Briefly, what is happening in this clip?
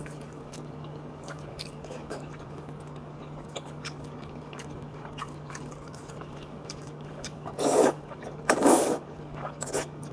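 Close mouth sounds of eating: soft chewing and lip smacks.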